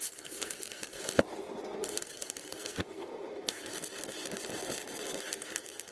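Stick (arc) welding on a steel angle-iron frame: the electrode arc crackles and sizzles in runs of a second or more with short breaks between, and stops shortly before the end.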